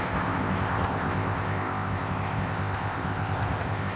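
Steady hum of city traffic heard from high above the street, an even low rumble with no single vehicle standing out.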